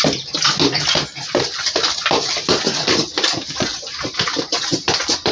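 Pregnant sow making short, irregular grunts and snuffles, several a second.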